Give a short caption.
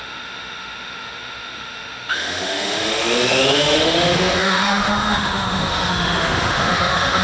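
DJI Phantom 1 quadcopter's four brushless motors and propellers, heard close from the onboard camera.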